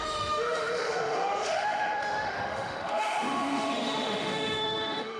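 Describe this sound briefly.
Basketball game sound in an echoing arena: ball bouncing on the hardwood court with players' and spectators' voices.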